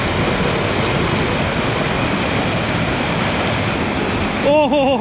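Glacier-fed mountain stream rushing over rocks, a steady loud rush of whitewater. Near the end a man's voice breaks in with a quick, quavering cry, a reaction to the ice-cold water.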